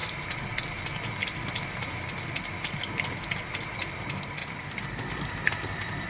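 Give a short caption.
Thin stream of tap water trickling from a faucet into a cupped hand, with many small wet clicks as a cat laps from the hand.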